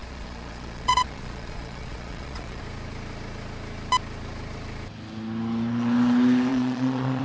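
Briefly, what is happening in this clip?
Car engine running steadily.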